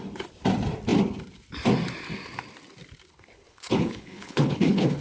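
A string of dull knocks and thumps from a home canning autoclave and its parts being handled and set down, with a short rustle about one and a half seconds in.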